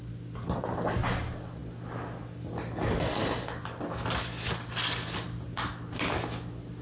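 Irregular rustling and handling noises, a run of scrapes and a few sharp knocks, from paper notes being put down and a canvas jacket and knit scarf being moved.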